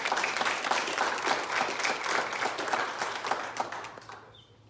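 Church congregation applauding after a sung special, starting suddenly and dying away about four seconds in.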